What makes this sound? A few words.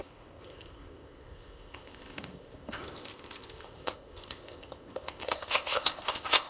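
airsoft rifle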